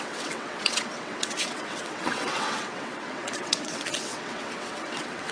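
Paper being handled on a desk: soft rustling of a paper envelope and a decorative paper strip as they are moved and laid down, with a few light taps and clicks.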